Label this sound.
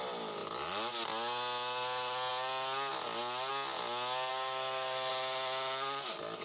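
chainsaw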